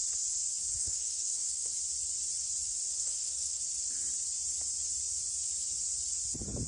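A steady high chirring of insects. Near the end, gusts of wind buffet the microphone with a rumble.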